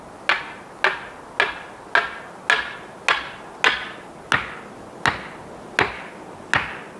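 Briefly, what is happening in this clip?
Axe pounding sharpened wooden stakes into the ground.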